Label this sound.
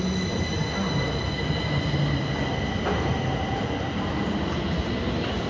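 metro train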